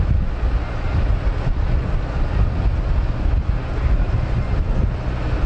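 Wind buffeting the microphone over the running noise of a moving vehicle: a steady, loud low rumble with no breaks.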